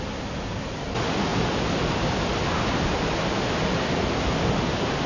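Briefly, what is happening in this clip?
Waterfall pouring into a rock pool.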